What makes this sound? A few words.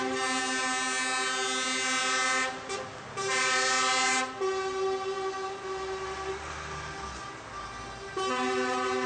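air horn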